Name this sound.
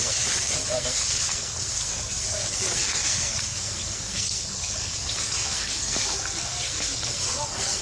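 voices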